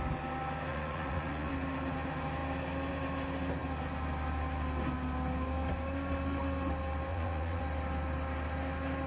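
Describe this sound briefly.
Diesel engine of a Liebherr 734 crawler bulldozer running steadily while the machine is bogged in mud.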